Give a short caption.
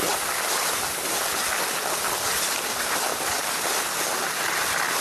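Skis hissing steadily as they slide over groomed snow while being towed up a T-bar lift.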